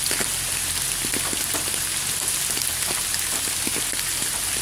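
Steady rain falling, an even hiss dotted with many small drop ticks, over a low steady hum.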